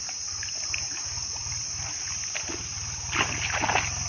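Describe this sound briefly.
A fish leaping and splashing at the surface of the pond.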